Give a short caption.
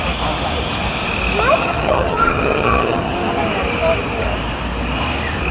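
Night chorus of calling animals.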